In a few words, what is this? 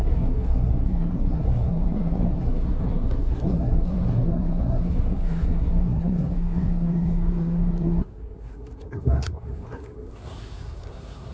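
boat engine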